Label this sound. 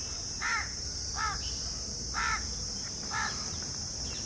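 bird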